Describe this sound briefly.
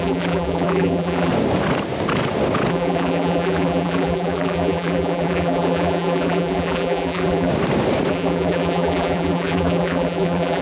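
Horse galloping on a sandy track: hoofbeats in a fast, even rhythm, heard over wind rushing across the microphone.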